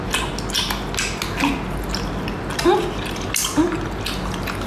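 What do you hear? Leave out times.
Close-up eating sounds of a large abalone being bitten and chewed: an irregular run of wet clicks and smacks from the mouth.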